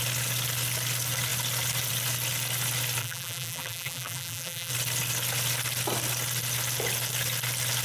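Battered chicken pieces deep-frying in hot peanut oil in an electric deep fryer, a steady vigorous sizzle as moisture boils out of the chicken early in the fry. A steady low hum runs underneath.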